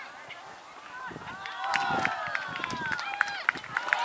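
Young players and sideline spectators shouting and calling across an open football pitch, with drawn-out calls falling in pitch, and a few sharp short taps in the second half.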